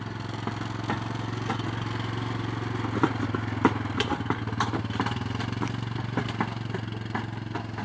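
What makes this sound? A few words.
engine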